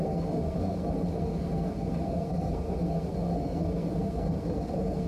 Rheinfelden, Obere Dorfstrasse - water heater
hum and rattle of a big water heater.
Rheinfelden, Germany, 13 September